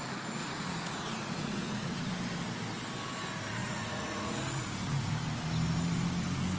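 Small RC flying wing's motor and propeller buzzing as it flies past overhead, with a slight shift in pitch as it passes and getting louder from about two-thirds of the way in as it comes closer.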